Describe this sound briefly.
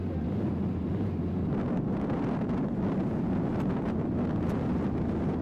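Heavy wind buffeting the microphone of a camera on a moving motorcycle, over the motorcycle's engine running steadily.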